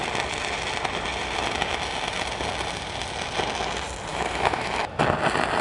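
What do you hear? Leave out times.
Stick-welding arc of a 6010 electrode crackling steadily as it digs a root pass into steel.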